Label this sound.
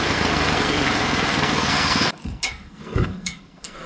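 bandsaw sawmill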